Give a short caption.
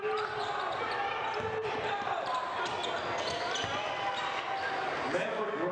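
Live sound of a basketball game in a gym: the ball bouncing on the court, sneakers squeaking, and crowd voices and shouts echoing around the hall.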